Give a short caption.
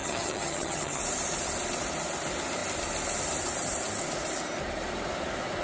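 Vertical belt sander running with dust extraction on.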